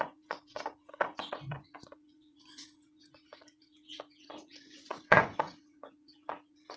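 Wire whisk clinking and tapping against a glass bowl, stirring flour and spices into tempura batter as milk and egg are poured in: irregular light taps, with one louder knock about four and a half seconds in.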